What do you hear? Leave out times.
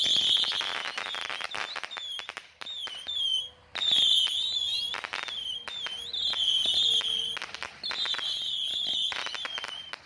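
Consumer fireworks firing a rapid series of whistling shots: high whistles, each dropping slightly in pitch, one after another, mixed with pops and crackling.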